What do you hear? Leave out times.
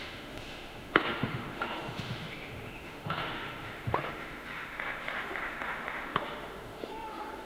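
A badminton rally.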